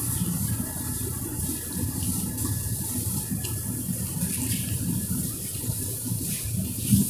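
Steady rushing background noise, with faint small clicks and mouth sounds of a person chewing food.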